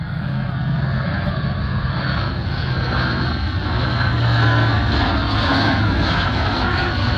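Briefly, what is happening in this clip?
Airbus A400M Atlas's four TP400-D6 turboprop engines and eight-bladed propellers running at display power as the aircraft passes, a steady low hum under a broad engine noise.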